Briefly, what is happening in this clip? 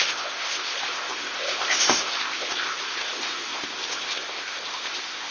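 Water running and trickling steadily through a beaver dam as it is being pulled apart by hand, with short sharp knocks and splashes now and then from the work.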